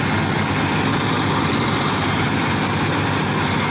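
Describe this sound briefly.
Diesel engine of a heavy-haul truck running steadily at low revs while it crawls along, pulling a multi-axle trailer loaded with a 700-tonne pressure vessel. It grows slightly louder and softer a few times.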